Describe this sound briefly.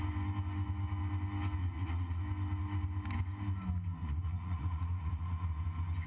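Toyota Corolla race car engine heard from inside the cabin under hard driving, with a heavy low rumble throughout.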